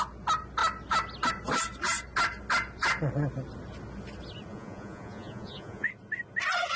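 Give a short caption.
Domestic turkey toms gobbling.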